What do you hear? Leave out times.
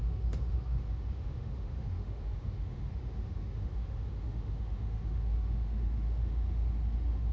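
Steady low rumble of engine and road noise inside a moving double-decker public bus.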